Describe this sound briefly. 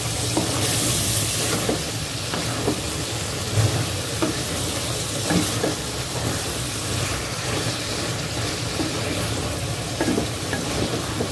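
Elephant ear (taro) stems sizzling as they fry in a non-stick kadai, with a spatula stirring them and knocking and scraping against the pan in scattered clicks.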